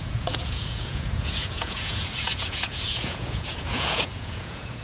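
Scratchy rubbing and scraping in a series of short, irregular bursts that stop about four seconds in: handling noise as an angler works his tackle at the seatbox and gets his pole out.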